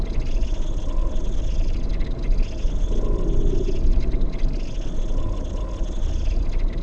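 Dark ambient sound-design drone: a deep, rumbling bass bed under a hissing upper layer that swells and fades about every two seconds, with a falling sweep starting right at the end.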